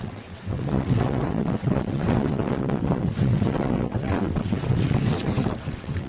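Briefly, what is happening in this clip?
Wind buffeting the microphone, a loud, continuous rumble over the sound of open water, with small dips and surges.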